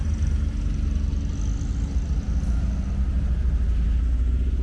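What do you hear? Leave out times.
A line of classic Volkswagen Beetles driving past, their air-cooled flat-four engines rising and falling in pitch as each car goes by, over a steady low traffic rumble.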